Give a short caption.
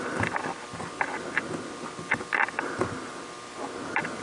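Metal multimeter probe tips tapping and scraping over a chunk of ore rock: scattered small clicks and scratches over a faint steady hum. No continuity beep sounds: the probed spot of ore does not conduct.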